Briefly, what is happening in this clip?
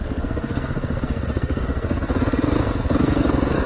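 Adventure motorcycle engine running steadily while being ridden along a dirt road.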